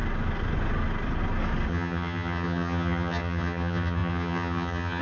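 Heavy truck's diesel engine running low and steady as the truck creeps forward along the flat wagons of a rolling-highway train while driving off it.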